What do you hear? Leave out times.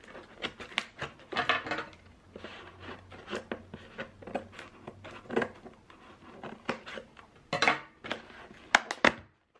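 Scissors cutting through clear packing tape on a cardboard box: irregular clicks and snips of the metal blades, tape crackling and cardboard scraping.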